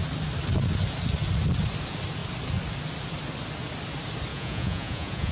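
Wind buffeting the microphone: a steady hiss with a low rumble underneath.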